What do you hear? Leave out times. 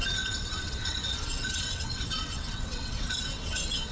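Street ambience as caparisoned Asian elephants walk past in a procession line.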